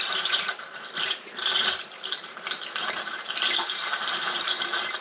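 Coolant pouring from a plastic jug into a funnel in a flathead engine's cylinder head, splashing and gurgling unevenly as the engine block is filled with coolant.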